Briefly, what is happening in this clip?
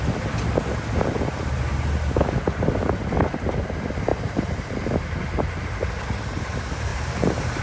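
Open-sided tour vehicle driving along a road: its engine runs with a steady low rumble, wind buffets the microphone, and frequent irregular knocks and rattles come through.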